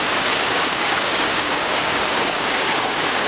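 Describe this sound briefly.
Monsoon-swollen river in flood, its muddy, turbulent water rushing with a steady, unbroken roar.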